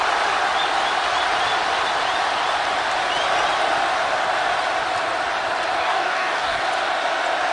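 Basketball arena crowd cheering, a steady din of many voices at an even level.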